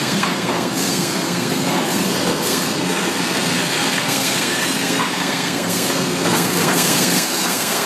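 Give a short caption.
Sawmill machinery running: a loud, steady din of motors and conveyors with a constant low hum, broken by frequent short clanks and knocks of steel and boards.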